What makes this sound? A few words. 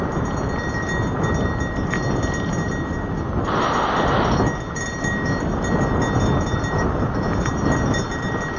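wind noise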